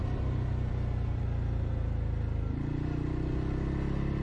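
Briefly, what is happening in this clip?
ATV engine running while under way.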